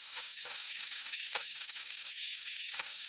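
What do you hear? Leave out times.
Halved parwal (pointed gourd) sizzling steadily in hot mustard oil in a nonstick frying pan, fried to a golden brown and done. A few faint taps and scrapes of a wooden spatula come through as the pieces are moved to be lifted out.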